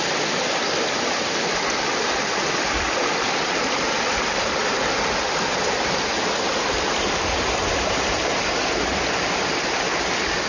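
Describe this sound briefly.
Shallow stream running over a rocky bed.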